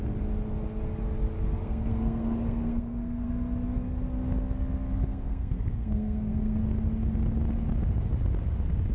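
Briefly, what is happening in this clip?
Lotus Elise's four-cylinder engine heard from inside the cabin while lapping a track, its note climbing under acceleration, holding high along a straight and dropping briefly as the car lifts and shifts for corners.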